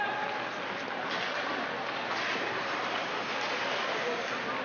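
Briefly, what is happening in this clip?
Ice hockey game in an echoing arena: spectators and players shouting over the scrape of skates and scattered clacks of sticks and puck.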